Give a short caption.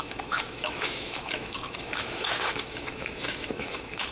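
Close-miked chewing of a mouthful of rice: irregular small wet clicks and crunches from the mouth, mixed with light taps of chopsticks against a wooden plate.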